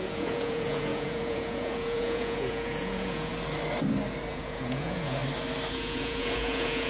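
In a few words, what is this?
vacuum cleaner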